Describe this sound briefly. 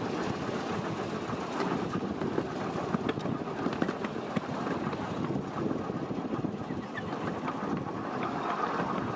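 A ride-on miniature railway train running along narrow-gauge track, a steady motor and running noise with occasional faint clicks from the wheels on the rails.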